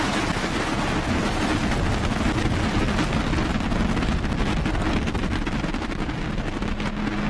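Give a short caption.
Falcon 9 first stage's nine Merlin 1D engines at liftoff: the steady roar of rocket exhaust. Its high hiss slowly fades as the rocket climbs away.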